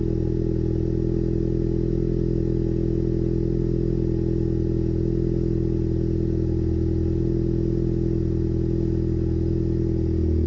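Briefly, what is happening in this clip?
Ford Focus ST's turbocharged 2.0-litre four-cylinder cold-started after sitting over a day, heard at the tailpipes of its 2.5-inch Magnaflow exhaust.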